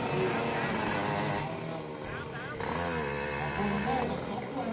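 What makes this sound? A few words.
motorcycle engine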